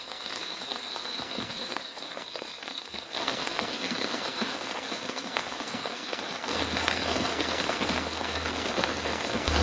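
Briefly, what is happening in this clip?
Steady rain pattering on the lake surface and rocks, with a continuous high-pitched trilling chorus of small calling animals.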